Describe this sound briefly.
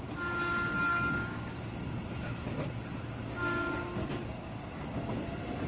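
Commuter electric train running, with a steady rumble and hum.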